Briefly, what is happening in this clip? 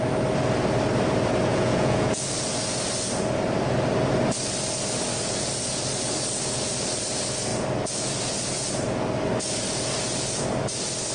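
Steady hiss of moving air with a low hum and a constant whine underneath, from the running air equipment of a paint booth. The highest part of the hiss cuts out briefly several times.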